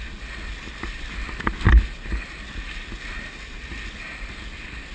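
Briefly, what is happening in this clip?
Mountain bike riding a dirt and leaf-covered singletrack, heard from a GoPro camera carried on the ride: a steady muffled rumble of tyres and air, with sharp knocks and rattles as the bike hits bumps.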